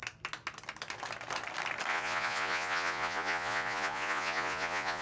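Audience applauding: a few scattered claps at first, filling in after about a second and a half to steady applause.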